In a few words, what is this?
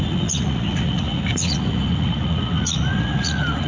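bird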